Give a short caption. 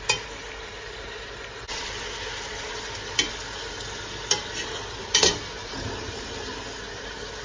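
Mutton pieces frying in oil with onions in a stainless steel pressure cooker, a steady sizzle while they are browned (bhuna). A metal spoon stirs them and clinks sharply against the pot several times.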